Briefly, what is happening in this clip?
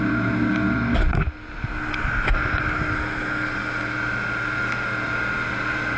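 Ingersoll Rand SD-116DX roller's engine running.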